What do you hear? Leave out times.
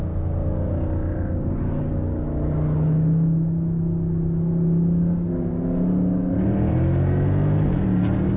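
V8 muscle car engine accelerating hard.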